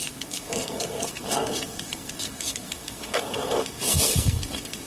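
Watercolour brush dabbing and scratching on paper, a run of light quick ticks, with a dull knock a little before four seconds in.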